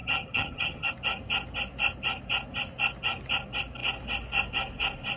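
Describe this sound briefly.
Model train running along its track.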